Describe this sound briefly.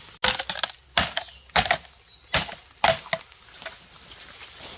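Machete chopping bamboo: runs of sharp, quick strikes on the stems.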